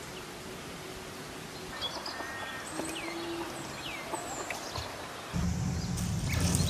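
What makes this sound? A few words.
pouring water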